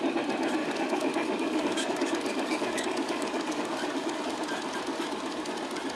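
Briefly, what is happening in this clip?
A large-scale model train, two Bachmann Spectrum K-27 steam locomotives pulling a string of stock cars, running past on garden railway track.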